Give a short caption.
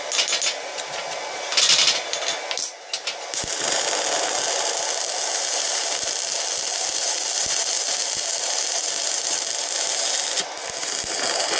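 Stick (arc) welding: the electrode's arc crackles and hisses steadily as steel bushing bosses are welded onto an excavator stick.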